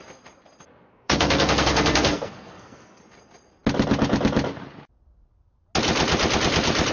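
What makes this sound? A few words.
machine gun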